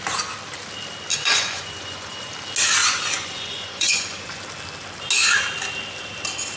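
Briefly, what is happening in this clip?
A metal spoon stirring chunks of mutton in a stainless steel pot: about a dozen irregular clanks and scrapes of the spoon against the pot, over a steady faint sizzle of the meat frying.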